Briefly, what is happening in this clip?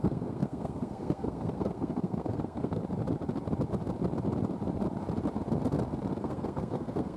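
Passenger train running along the line, heard from an open carriage window: a steady rumble and clatter of wheels on the rails, with wind buffeting the microphone.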